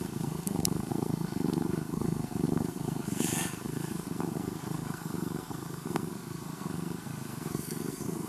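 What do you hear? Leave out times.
An orange-and-white domestic cat purring steadily and close up.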